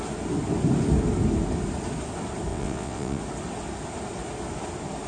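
Thunder rumbling low, swelling about half a second in and then slowly dying away, over steady rain.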